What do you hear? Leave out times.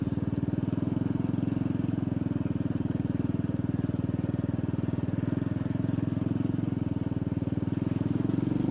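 Motorcycle engine running steadily while riding along a dirt track.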